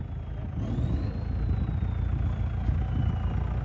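Engines of 4x4 off-road vehicles running in shallow river water, the low engine sound growing louder about a second in. A thin whine rises about a second in and then slowly falls.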